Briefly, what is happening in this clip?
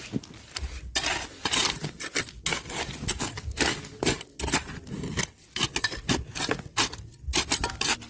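A hand digging tool scraping and knocking against soil and stones, with many irregular, closely spaced strikes and scrapes.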